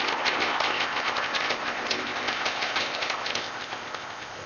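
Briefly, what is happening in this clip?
OO gauge model train running: a steady whine from its small electric motor, with wheels clicking over rail joints and pointwork.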